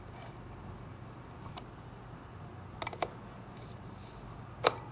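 Screwdriver tightening the screws on a motor's terminal-box cover plate: a few small metallic clicks and taps, the loudest near the end, over a faint steady low hum.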